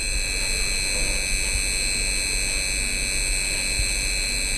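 Electrical buzz of a bare light bulb: a steady, high, many-toned hum over a low crackle.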